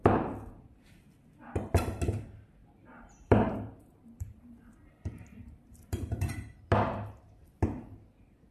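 Chinese cleaver cutting down through soft tofu onto a wooden chopping board. About ten uneven strokes sound, each a sharp knock of the blade on the board with a short metallic ring.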